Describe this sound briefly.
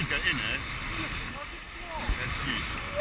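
Wind buffeting the microphone and water rushing and splashing around a Hobie sailing catamaran under way, with scattered sharp slaps and knocks.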